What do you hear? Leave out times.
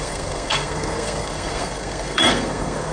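Four short knocks and clinks of a ceramic bowl and a spatula against a stainless steel mixing bowl while sugar is tipped into flour.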